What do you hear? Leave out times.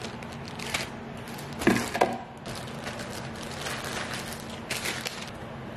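Kitchen handling sounds.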